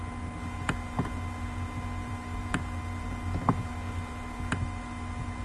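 Computer pointer clicks, about five sharp clicks at irregular intervals, over a steady low electrical hum and hiss.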